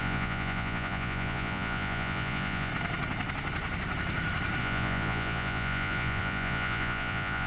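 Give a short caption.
CH-47J Chinook helicopter's turbine running steadily on the ground, a low hum under a high, even whine.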